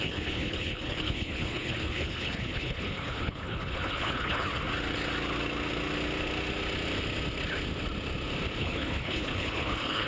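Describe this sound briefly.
Racing kart's engine heard from onboard at speed, its note sliding down and up with throttle through the corners, over a steady rush of wind and road noise.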